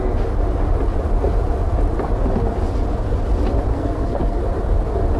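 Steady low rumble of room noise with a few faint clicks and knocks as frosted-plastic storage drawers are pulled out and handled.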